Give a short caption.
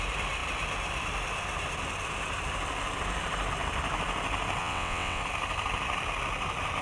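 Battery-powered toy train engines running, their small electric motors making a steady whir.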